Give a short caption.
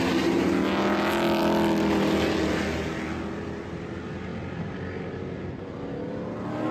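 A pack of hot rod class stock cars racing past on a short oval track, the engines swelling loud as the cars come through the turn and fading as they pull away.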